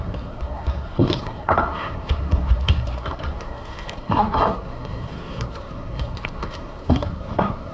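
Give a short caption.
Resin roller being worked over the timber of a wooden water rill: irregular light knocks and clicks against the wood and the resin tin, with a few short scrapes.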